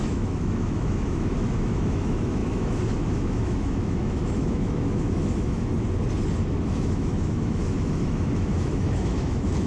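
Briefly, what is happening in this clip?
MWM 6.12 TCE six-cylinder turbodiesel of a VW 17.230 EOD bus running steadily while the bus is under way, heard from inside the bus with road noise.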